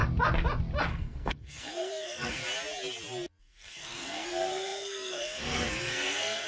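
A low, wavering motor drone whose pitch rises and falls in slow arches: a Worx Nailforce battery nail gun's motor-driven compressor and firing mechanism, played back slowed down. It starts about one and a half seconds in and breaks off briefly about three and a half seconds in. A few short clicks come before it.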